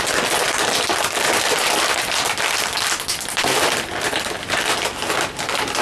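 Plastic snack bag crinkling loudly as it is handled and pulled open, with one sharp snap about three and a half seconds in.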